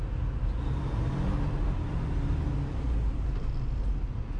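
Semi truck's diesel engine running at low speed as the rig turns slowly, a steady low rumble heard from inside the cab.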